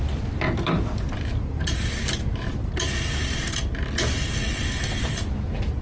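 Old rotary-dial telephone being dialled: a couple of clicks as the handset is handled, then three whirring dial returns, the last the longest.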